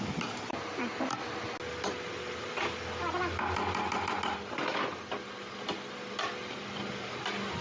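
Claw hammer striking nails into the edge of a pine board: single blows about a second apart, with a quick run of about six light taps a little past halfway. A faint steady hum runs underneath.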